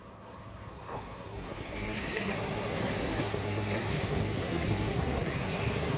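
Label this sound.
train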